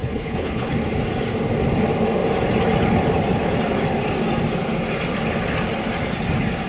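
Class 47 diesel locomotive's Sulzer twelve-cylinder engine working as the locomotive approaches, a steady rumble growing gradually louder.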